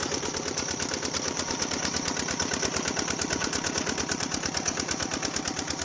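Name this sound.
tractor engine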